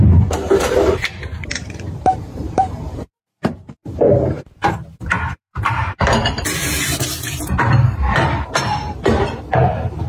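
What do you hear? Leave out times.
Kitchen organisers being handled and set down on counters: a string of clicks, knocks and light clatters of plastic and metal.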